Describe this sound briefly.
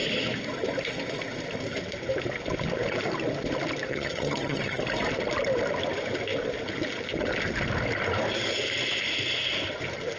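Scuba diver breathing through a regulator underwater.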